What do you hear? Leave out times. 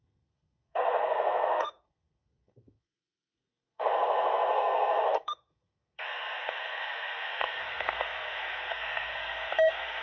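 Uniden BC125AT handheld scanner on quick search in narrow FM, stopping on active frequencies around 451–455 MHz. Its speaker gives about nine short bursts of static-like radio noise, each cut off abruptly by the squelch, with silence between.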